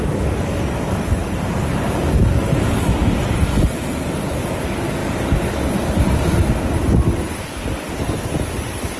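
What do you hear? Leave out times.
Jet airliner's engines.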